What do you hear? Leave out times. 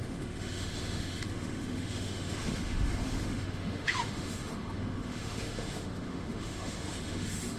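Boat's outboard motor running steadily at trolling speed, with scattered light clicks from a spinning reel as a hooked trout is played on a light rod.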